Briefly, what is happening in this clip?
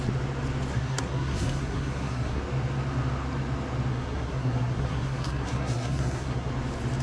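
Steady low mechanical hum in a small room, with scattered faint clicks and light taps of trading cards and rigid plastic card holders being handled and stacked on a tabletop with gloved hands.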